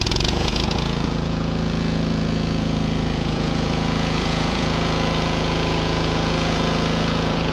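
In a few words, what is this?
snowblower engine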